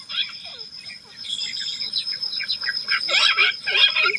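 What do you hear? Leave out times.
A covey of jungle bush quail calling.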